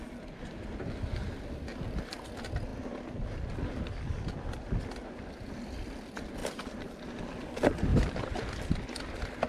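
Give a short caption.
Mountain bike riding over a dry dirt trail: wind buffeting the microphone over the tyres' rolling noise.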